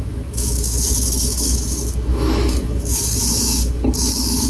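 Straight razor scraping through stubble on a lathered cheek: about four short, faint, hissing strokes, one after another.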